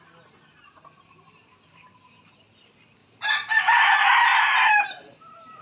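A rooster crows once about halfway through: a loud crow lasting about a second and a half. Faint clucking and calls from other chickens come before and after it.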